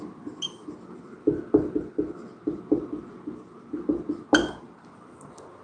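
Marker pen writing on a whiteboard: a run of short, uneven strokes, then one sharp click about four and a half seconds in.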